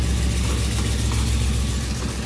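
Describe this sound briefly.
Class M2 diesel locomotive's engine running as it pulls a train out.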